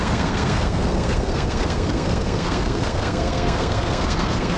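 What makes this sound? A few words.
motorcycle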